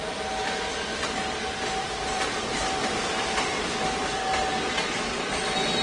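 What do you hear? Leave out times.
Container freight train wagons rolling past, wheels clicking over rail joints and squealing, with several steady squeal tones.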